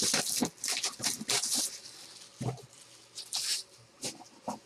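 Trading-card packaging being handled and torn open, with a quick run of crinkling and tearing strokes for about two seconds, then a few lighter rustles and clicks.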